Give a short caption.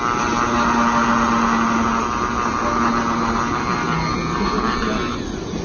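Handheld electric rotary tool running steadily, its bit grinding into a dried sawfish rostrum to cut out a rostral tooth.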